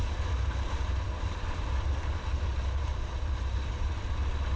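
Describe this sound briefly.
Motorcycle riding along a dirt trail: steady engine drone mixed with heavy wind buffeting on the camera microphone.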